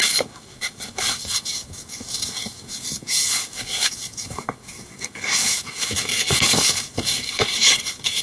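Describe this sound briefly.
Thin sheets of decorative background paper rustling and sliding against one another as they are shuffled and flipped through by hand: faint, irregular scrapes and flicks.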